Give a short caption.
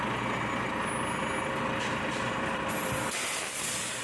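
Volvo FM 370 refuse truck's diesel engine running.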